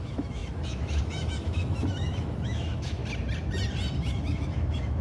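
Birds calling with many short, high chirps over a low, steady rumble.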